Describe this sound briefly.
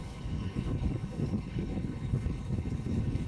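Freight train cars rolling past with a steady low rumble while a diesel locomotive's chime horn sounds repeatedly.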